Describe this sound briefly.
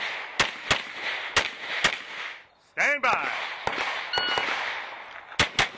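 Open-class race pistol fired in fast strings of shots at steel plates, rapid cracks with short gaps between them.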